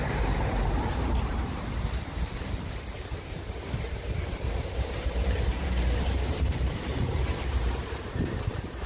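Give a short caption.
Wind buffeting the microphone as a fluctuating low rumble, with the leaves and dry stems of tomato plants rustling as a hand pushes through them to pick tomatoes.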